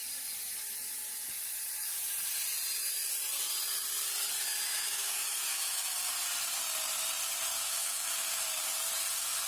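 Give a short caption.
Maktec angle grinder fitted with a Bestools 12-inch chainsaw converter attachment, running at speed with its chain cutting into a log.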